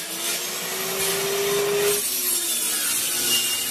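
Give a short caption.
Table saw running and ripping plywood.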